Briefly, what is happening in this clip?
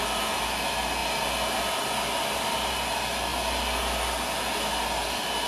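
Handheld hair dryer running steadily on a high setting, blowing air onto a freshly painted tin can.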